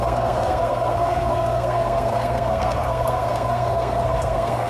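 Aquarium filter circulating water: a steady trickling, pouring sound with a low, steady hum underneath.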